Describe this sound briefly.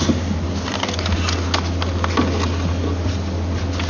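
Irregular clicks and knocks of a laptop being operated and handled at a lectern, picked up by the lectern microphones, over a steady low electrical hum.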